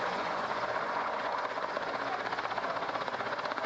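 Helicopter running close by, loud and steady, its noise pulsing with a fast, even beat.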